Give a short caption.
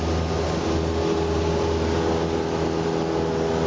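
Cessna 172's piston engine and propeller running steadily at takeoff power, heard inside the cabin during the takeoff roll and climb-out.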